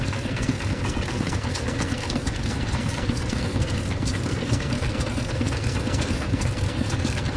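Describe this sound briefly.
Kubota L12 tractor's Hatz E90L single-cylinder air-cooled diesel engine idling steadily.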